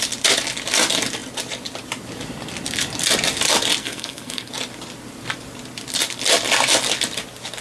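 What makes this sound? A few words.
card pack wrapper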